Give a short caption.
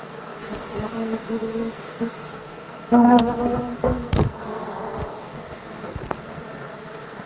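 Asian honeybees (Apis cerana) buzzing over their open comb.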